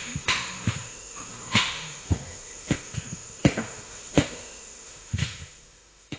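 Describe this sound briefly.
Chimpanzee calls over a steady high insect drone of the forest.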